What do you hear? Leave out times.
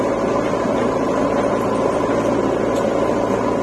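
Diesel engines of a JCB 3DX backhoe loader and a farm tractor running steadily as the backhoe loads soil into the tractor's trailer.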